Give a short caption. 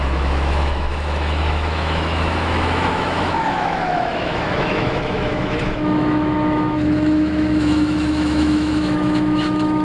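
Tractor diesel engines and a self-propelled forage harvester running while chopping silage maize.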